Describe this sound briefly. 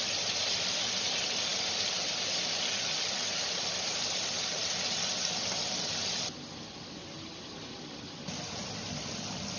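Battered chicken deep-frying in a pan of hot oil, a steady sizzle.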